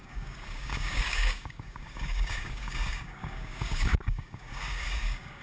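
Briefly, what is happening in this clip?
Skis scraping and swishing over packed snow through a steady series of turns.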